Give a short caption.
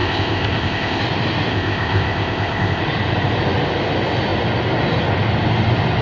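Freight train rolling past: a steady rumble of cars on the rails.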